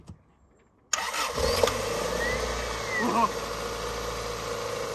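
Cold start of a Toyota Starlet's engine on a booster pack, its battery too weak to start it alone: a few light clicks, then about a second in the engine fires and settles into a steady idle.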